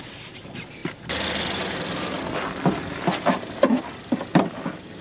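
A car door opens about half a second in, letting in the steady sound of idling diesel trucks. Then come irregular footsteps crunching on frozen, snowy ground.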